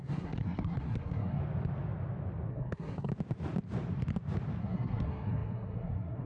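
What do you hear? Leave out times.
Fireworks display.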